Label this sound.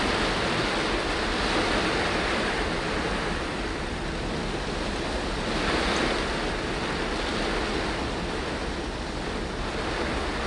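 rain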